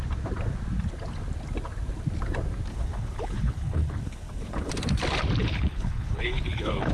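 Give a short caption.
Wind buffeting the microphone and water against a kayak hull, a steady rumble.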